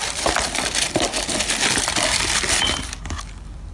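Tissue paper crinkling and rustling as a hand rummages through a packed box, with a few sharp clicks of small plastic jars knocking together; it dies down about three seconds in.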